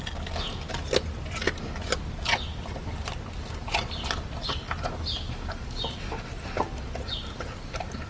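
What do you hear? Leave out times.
Doberman eating raw food and carrots from a glass bowl: irregular chewing, crunching and wet smacking with sharp clicks.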